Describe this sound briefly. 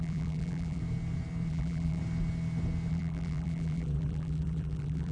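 Outboard motor of a fishing boat running steadily at speed, a loud even hum over the rush of water and wind.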